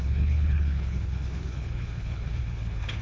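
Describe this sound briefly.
Ram Power Wagon pickup's V8 engine running at low speed as the truck creeps forward and backs off.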